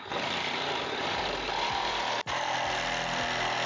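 Cordless Milwaukee FUEL power tool running at full speed, cutting through the plastic bumper support to make room for a larger intercooler. It starts just after the beginning, cuts out for an instant about two and a half seconds in, then runs on.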